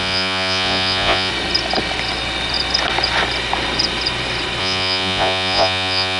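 Evening chorus of chirping insects, short high chirps repeating about three times a second, with a few sharp clicks and taps scattered through it, the loudest a little over two and a half seconds in.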